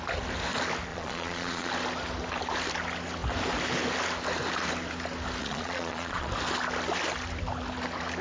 Soundscapes > Nature
The Sea at Beresford, August 10, 2025
A walk along the shore line at low tide. People are wading in the water, children are laughing and very little wind.
asmr, beach, crowd, field-recording, laughter, ocean, sea, seaside, shore, water